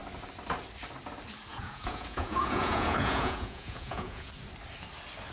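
A chalkboard being wiped with a cloth in uneven scrubbing strokes, loudest about two and a half seconds in.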